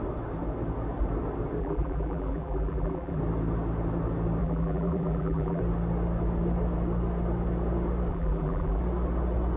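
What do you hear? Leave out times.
A car driving along a road: a steady low rumble of engine and tyre noise.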